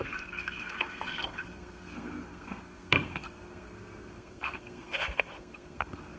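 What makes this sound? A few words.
water pouring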